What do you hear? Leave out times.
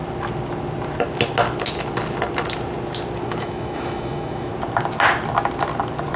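Small motherboard screws being fitted and finger-tightened by hand: scattered light clicks and taps of metal on the board.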